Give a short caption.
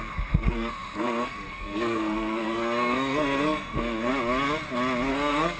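Kawasaki KX125 two-stroke single-cylinder motocross engine revving up and down as the bike is ridden around the track, heard close from the rider's helmet camera.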